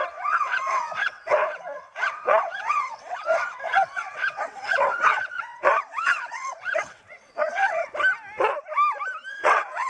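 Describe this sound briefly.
A team of harnessed sled dogs barking, yelping and howling together in an unbroken din of many overlapping calls, some rising and some falling in pitch. It is the excited clamour of sled dogs hitched to the gangline and eager to start a run.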